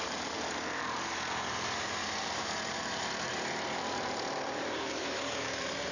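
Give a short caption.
Several go-kart engines running as the karts race round the circuit, a steady buzz of overlapping engines whose pitch keeps rising and falling.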